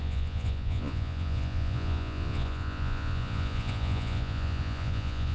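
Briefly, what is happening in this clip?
Aprilia Tuareg 660's parallel-twin engine running at road speed, heard from a chest-mounted camera under a loud, steady low wind rumble.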